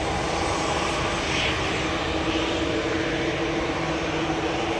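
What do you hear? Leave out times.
Boeing 787-10 Dreamliner's twin turbofan engines at takeoff thrust during the takeoff roll, liftoff and initial climb.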